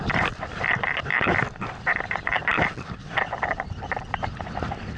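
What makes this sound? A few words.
fishing reel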